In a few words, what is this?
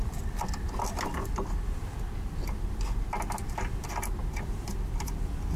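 control cable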